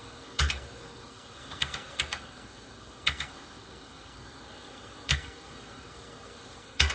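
Computer keyboard keys pressed one at a time, a few seconds apart, with a quick run of lighter taps about one and a half seconds in.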